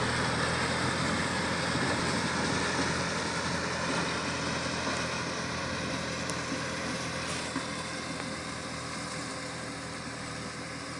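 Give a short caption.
Small tractor's engine running steadily as it pulls a mini round baler through the hay, growing fainter as the rig moves away.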